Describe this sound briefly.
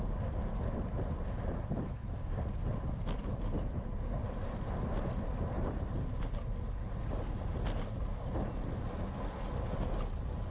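Steady rumble of wind buffeting the microphone of a camera carried on a moving bicycle, with road noise and scattered brief knocks.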